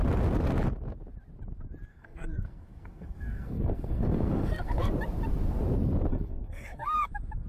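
Two riders on a slingshot ride laughing and shrieking, with gusts of wind noise on the microphone as the capsule swings; a high, rising-and-falling squeal near the end.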